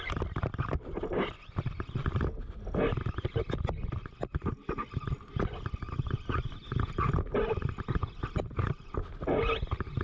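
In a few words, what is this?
wind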